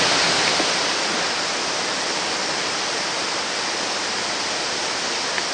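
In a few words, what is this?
ambient noise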